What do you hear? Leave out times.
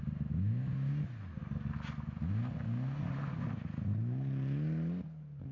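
Rally cars, among them a Ford Fiesta, a Mitsubishi Lancer Evolution and a Renault Clio, accelerating hard through a corner one after another. Each engine revs up and drops back sharply at every gear change. The tyres scrabble as a car slides wide.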